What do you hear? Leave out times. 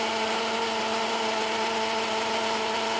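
Personal smoothie blender running steadily at speed, blending oats and green banana into a thick porridge mix.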